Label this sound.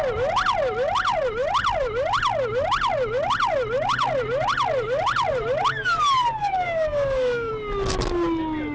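siren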